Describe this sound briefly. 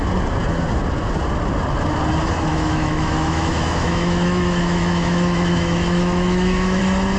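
A 1-litre stock car's engine heard from inside the roll-caged cockpit, running hard.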